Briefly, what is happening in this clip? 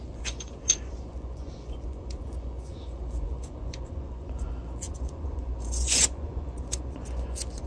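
Hands-on work noises.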